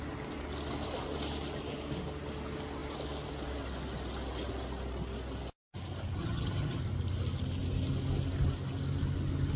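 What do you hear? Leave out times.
Motorboat engines running past, with water and wind noise, in clips broken by abrupt cuts.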